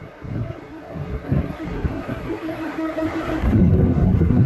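Boeing 747-8's four GEnx turbofans at takeoff power in the climb-out: a low, crackling jet rumble with a steady droning tone over it. The rumble swells louder about two thirds of the way in.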